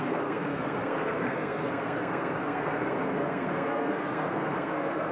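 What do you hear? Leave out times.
Nine BAE Hawk T1 jet trainers flying in close formation, their turbofan engines making a steady jet rush.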